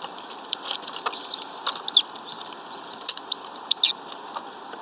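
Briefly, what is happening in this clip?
Blue tits and great tits pecking at a peanut-filled mesh feeder: irregular sharp taps and clicks of beaks and claws on the net.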